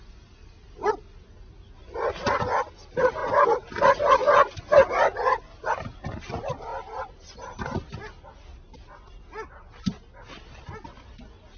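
A quick run of short, pitched vocal cries, loudest from about two to six seconds in, then thinning out to a few scattered ones.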